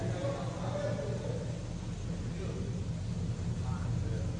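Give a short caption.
Oldsmobile 442's engine running with a steady low rumble as the car pulls slowly out of a garage and across a lot.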